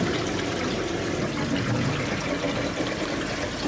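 Water flowing down through newly installed black ABS drain pipes: a steady rushing and trickling. This is a flow test of the repaired sewer line.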